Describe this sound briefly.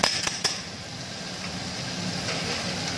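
Meat and seafood sizzling on a flat steel teppanyaki griddle, a steady hiss.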